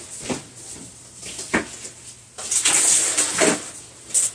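Off-camera handling sounds as someone fetches and moves things: several light knocks and clicks, with a burst of rustling about two and a half seconds in.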